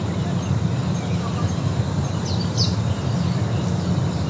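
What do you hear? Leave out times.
Outdoor hillside ambience: a steady low background hum.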